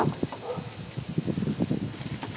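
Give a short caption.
A toddler's footsteps on the wooden boards of a playset deck.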